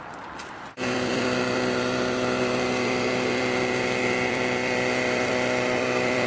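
An engine running steadily at an even speed, a constant hum with a faint high whine, which cuts in abruptly about a second in; before that, a brief stretch of outdoor noise with light clicks.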